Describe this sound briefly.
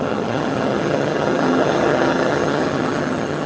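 Dance performance soundtrack.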